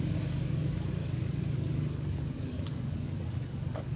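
An engine running with a low, steady drone over a background hiss, with a few faint clicks.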